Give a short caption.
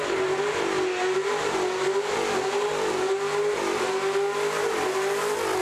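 A Mercedes-Benz E-Class estate drives by under throttle.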